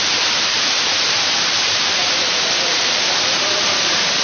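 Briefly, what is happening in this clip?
Steady, even rushing noise with no breaks or changes.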